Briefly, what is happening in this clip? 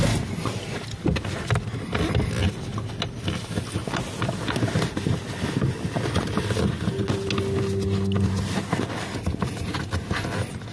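Irregular light plastic clicks, taps and rustling from hands handling the blower motor housing under a Honda Civic's dashboard.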